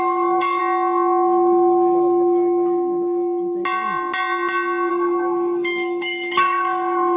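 Metal temple bells struck again and again by hand, each stroke ringing on and overlapping the next, with a quick flurry of strokes near the end.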